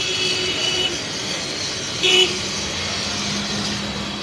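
Steady street traffic noise, with a short, loud, high-pitched tone a little past halfway and a low steady hum through the second half.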